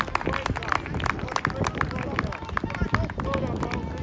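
Spectators on the touchline shouting and clapping as a goal is scored, with many sharp claps and a low rumble on the microphone.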